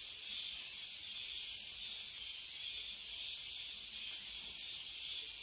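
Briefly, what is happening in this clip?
A dense, steady, high-pitched insect chorus that does not let up, with a fainter lower buzz in it that flickers slightly.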